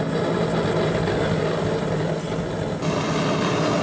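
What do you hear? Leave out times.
Restored 1930s German gasoline blowtorch burning with a steady rushing noise. The level jumps abruptly several times.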